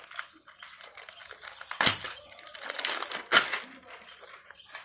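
Plastic wrapping crinkling as it is handled and pulled off a small boxed package. There are two louder crackles about two and three and a half seconds in.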